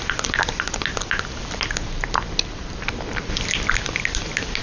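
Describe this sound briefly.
Hair being combed close to the microphone.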